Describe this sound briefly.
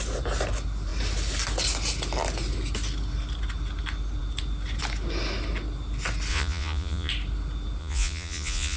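Soft handling of a paper sticker sheet, with brief rustles and scattered small clicks as tweezers peel letter stickers off the sheet and press them onto a planner page.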